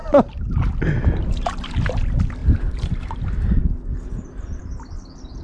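Shallow water splashing and sloshing in irregular bursts as a hooked whiting thrashes at the surface and is grabbed by hand, after a short loud exclamation at the start. A bird twitters faintly near the end.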